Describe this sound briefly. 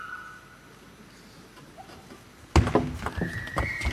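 Table tennis rallies: a celluloid-type ball clicking back and forth off bats and table in quick runs.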